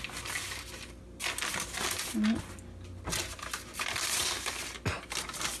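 Crisp, oven-dried sheets of annatto-dyed paper being handled, crinkling and rustling in several bursts. A sharp knock comes about four and a half seconds in.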